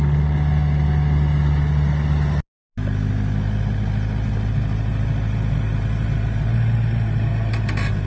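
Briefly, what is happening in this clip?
Lovol FR60E2 mini crawler excavator's diesel engine running steadily as the machine slews, digs and raises its tracks.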